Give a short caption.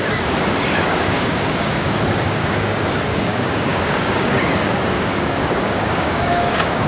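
Steady rushing noise of wind and choppy sea water.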